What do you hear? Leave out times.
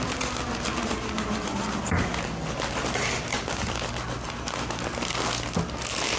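A long watermelon knife sawing through a plastic-wrapped pack of soft tissues.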